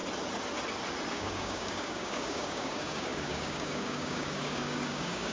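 Steady hiss of heavy rain, with a faint low hum underneath.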